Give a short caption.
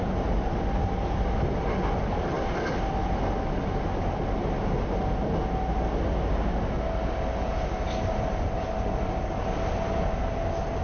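Tokyo Metro 02 series subway car with Toshiba IGBT-VVVF traction control, heard from inside the car as it runs steadily between stations. There is a continuous rumble of wheels and running gear, a steady whine that wavers slightly in pitch, and a few light clicks.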